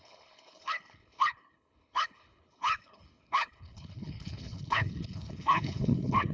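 A dog barking repeatedly, about nine short high-pitched barks. From about halfway through, a low rustling noise builds under the barks.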